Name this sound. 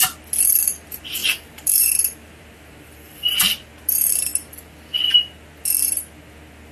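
ratchet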